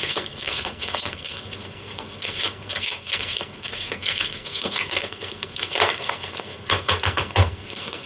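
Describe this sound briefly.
A deck of playing cards being shuffled by hand: an irregular run of quick, light flicks and slaps of cards against one another.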